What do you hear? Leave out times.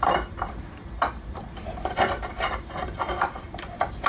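A small machined knee brake piece being worked into its slot in a drill press knee by hand: irregular scrapes, rubbing and clicks of hard parts against each other.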